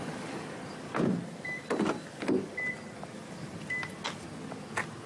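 Handling a car's rear door: a sharp knock about a second in, then a series of lighter clicks and taps from the door handle, latch and trim panel.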